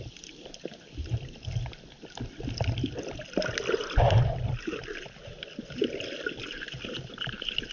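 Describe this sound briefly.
Water sloshing and gurgling around a GoPro HERO6 held just under the surface while snorkeling, heard muffled through the water as irregular low thumps.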